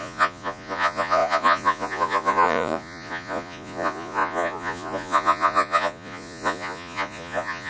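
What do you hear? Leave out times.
Bantam chickens clucking in quick runs of short notes, several bursts separated by brief pauses.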